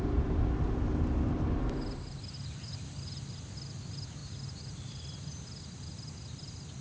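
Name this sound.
car, insects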